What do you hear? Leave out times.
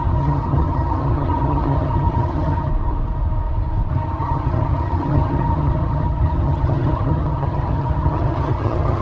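Rad electric bike's hub motor whining steadily at cruising speed, several even tones held throughout, over a low rumble of wind on the microphone.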